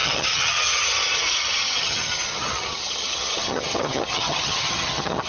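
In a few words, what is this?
jet airliner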